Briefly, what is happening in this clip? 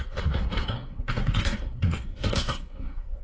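Typing on a computer keyboard.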